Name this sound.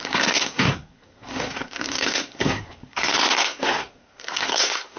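slime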